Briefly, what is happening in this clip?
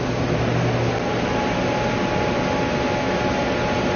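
TIG welding arc on 1/8-inch stainless steel plate, a fusion bead with no filler. It gives a steady hiss with a thin high-pitched whine, over a steady machinery hum.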